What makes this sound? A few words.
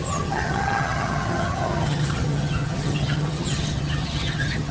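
chicken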